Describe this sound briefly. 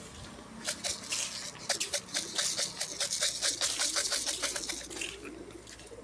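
Domestic pigeons in a loft cooing, with sharp knocks and rustling close to the microphone.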